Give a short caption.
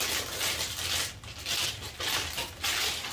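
Clear plastic packaging crinkling in short, irregular rustles as it is worked off a new golf wedge.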